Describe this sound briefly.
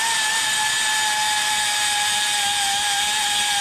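Pneumatic die grinder spinning up at once to a steady high whine while porting a cast-iron Big Block Chevy oval-port cylinder head, blending the valve pocket into the seat. Its pitch slowly sags.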